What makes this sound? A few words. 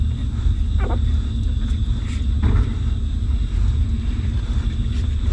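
puppy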